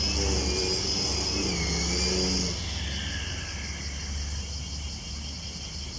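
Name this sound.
insects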